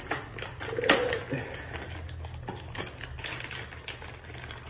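Plastic packaging crinkling and rustling in the hands as a small bag of parts is opened and handled, in irregular clicks and crackles over a low steady hum.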